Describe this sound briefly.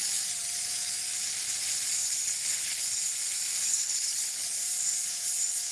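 Angle grinder with a thin cut-off disc running and cutting into the metal frame of a seat belt retractor, its motor pitch sagging and recovering as the disc bites.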